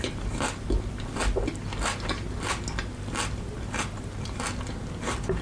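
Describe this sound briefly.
Close-miked chewing of crisp raw salad (iceberg lettuce and red cabbage), with many irregular sharp crunches.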